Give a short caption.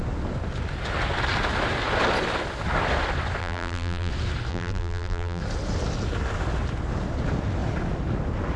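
Wind buffeting the microphone of a camera carried by a skier moving downhill, a steady low buffeting.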